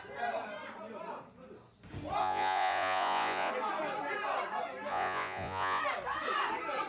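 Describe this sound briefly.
Several voices talking and shouting over one another, as from coaches and onlookers during a kickboxing bout, with a few dull thuds of kicks or punches landing on pads and gloves.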